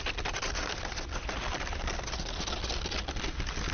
corn, Šturmovci, Slovenia - leftovers
playing with few dried corn stalks